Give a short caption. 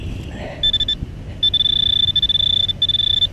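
Handheld metal-detecting pinpointer probing a dig hole, giving a high, steady buzzing alert that switches on and off in short stretches as its tip nears metal. The alert means the buried target is close to the tip.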